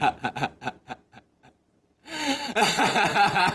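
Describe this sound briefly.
A man laughing.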